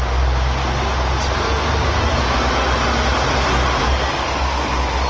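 Two-car KiHa 47 diesel railcar pulling slowly out of the station, its diesel engine running with a steady low hum.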